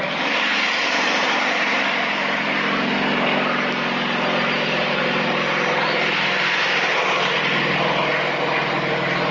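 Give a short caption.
Engine and propeller of a small aerobatic propeller plane, running at varying power through aerobatic manoeuvres.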